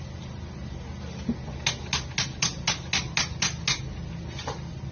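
Knife chopping through octopus onto a wooden cutting board: about nine quick, sharp knocks at roughly four a second, starting about two seconds in and stopping near four seconds.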